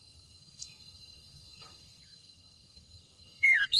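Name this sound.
magpie-robin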